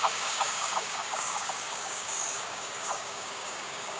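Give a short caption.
Freight train hauled by two SNCF BB 67400-class diesel locomotives approaching, its noise growing steadily louder as it nears.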